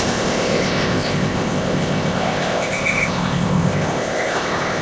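Road traffic on a busy town street: a motor vehicle's engine hums close by over the hiss of passing traffic, and the engine note drops away about four seconds in.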